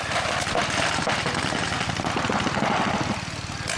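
Paintball markers firing strings of rapid shots, a dense crackle of pops. Near the end a closer marker starts a faster, louder string.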